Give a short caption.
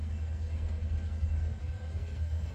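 Low rumble of an approaching diesel freight train, growing louder.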